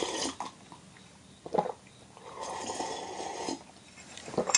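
A person chugging milk from a cup, with soft gulping and slurping in two stretches and a few short swallowing clicks between them.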